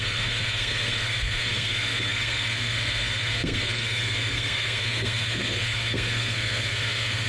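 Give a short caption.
Steady background hiss with a faint high whine, and a few faint knocks as a pop filter's gooseneck and clamp are handled in foam packing.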